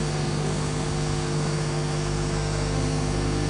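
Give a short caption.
Steady electrical hum with a faint hiss, unchanging throughout, with a faint wavering high whine over it.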